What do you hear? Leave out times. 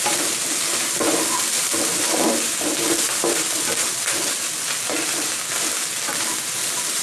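Shrimp fried rice sizzling in a wok while a wooden spatula stirs and tosses it.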